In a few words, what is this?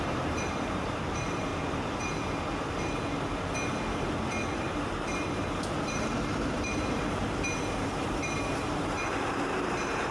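train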